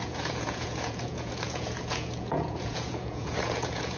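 Clear plastic bag of cake mix crinkling as it is handled and opened, with one short knock about two and a half seconds in.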